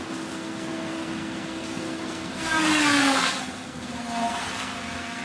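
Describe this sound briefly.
Cat 573C feller buncher running steadily, its engine and spinning saw head making a constant whine.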